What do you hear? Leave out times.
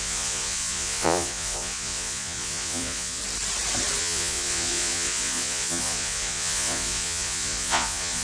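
Diced tomatoes and onions sizzling steadily in a frying pan as a metal spoon stirs them.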